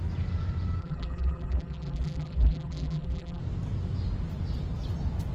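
Outdoor ambience: a steady low rumble with faint, brief bird chirps and whistles over it.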